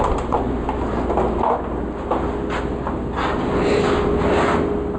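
Handheld camera handling noise: light rubbing and a few soft knocks over a faint steady hum.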